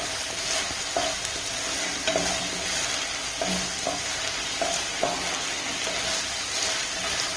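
Minced meat, rice and onion frying gently in oil in a nonstick pan over low heat, a steady sizzle, with a wooden spatula scraping and tapping against the pan every second or so as the mixture is stirred.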